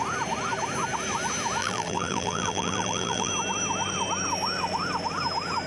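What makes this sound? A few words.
ambulance siren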